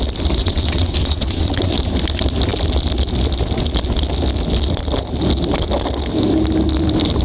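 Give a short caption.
Mountain bike ridden fast over a dirt forest trail: steady tyre noise with constant clicks and knocks from the bike rattling over bumps, under a low wind rumble on the microphone.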